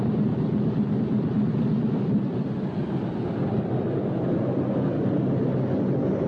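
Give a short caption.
Boeing B-17 Flying Fortress's Wright Cyclone nine-cylinder radial engines running on the ground, a steady, loud propeller drone.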